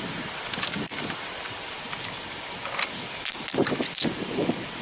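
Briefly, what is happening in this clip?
Wooden cribbing blocks knocking together as they are lifted off a stack.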